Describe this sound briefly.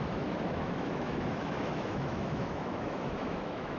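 River rapids rushing and splashing around a kayak, a steady wash of water noise with wind buffeting the microphone.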